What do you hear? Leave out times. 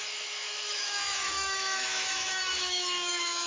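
Ryobi cordless trim router with a Roman ogee bit whining at speed.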